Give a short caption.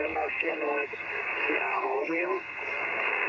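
Single-sideband voice from the QO-100 satellite coming out of an Icom transceiver's speaker.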